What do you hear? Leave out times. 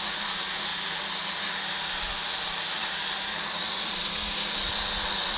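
SY X25 flying-car quadcopter's four rotors spinning in flight, a steady whirring hum with a high whine over it. The drone throttled up on its own when its camera button was pressed.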